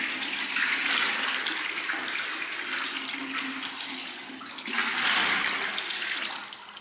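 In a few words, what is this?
fountain water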